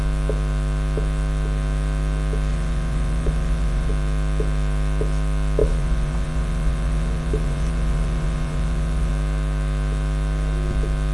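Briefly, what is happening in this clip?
Steady electrical mains hum, a low tone with evenly spaced overtones. Faint short ticks of a marker pen writing on a whiteboard come through it now and then.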